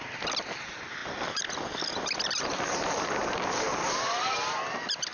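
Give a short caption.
Bicycle riding on a concrete sidewalk: wind buffeting the handlebar-mounted camera over the rumble of the tyres, with sharp clicks and rattles as the bike crosses the slab joints.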